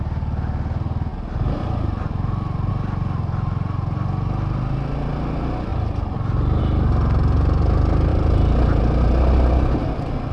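Yamaha R15 V3's single-cylinder motorcycle engine running steadily at low speed. It grows louder for a few seconds after the middle, then eases back.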